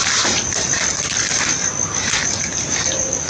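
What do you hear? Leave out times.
Footsteps through dry leaves and brushing past undergrowth on an overgrown forest path.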